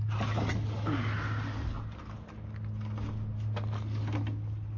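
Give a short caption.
Galvanised chicken wire rustling and clinking as it is handled.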